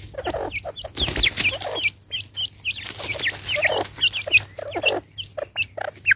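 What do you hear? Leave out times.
Natal spurfowl feeding at a seed tray on a wooden stump.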